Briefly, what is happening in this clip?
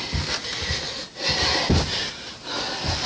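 A woman breathing hard during squat jumps, with dull thuds of her feet landing on the carpeted floor as she jumps down off the bottom stair.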